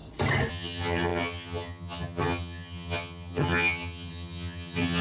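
Dishes and utensils being washed in a stainless steel kitchen sink: several loud clunks and clatters of hard items knocking against the sink, with some water from the tap.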